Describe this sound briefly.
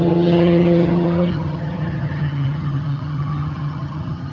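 Peugeot 106 XSi's four-cylinder petrol engine driven hard on a track course: revs climb, drop at each gear change and climb again.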